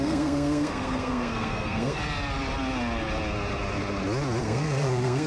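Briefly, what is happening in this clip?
KTM SX 250 single-cylinder two-stroke motocross engine at full riding speed. Its pitch rises and falls over and over as the throttle is opened and shut through the track's sections, heard close up from the rider's onboard camera.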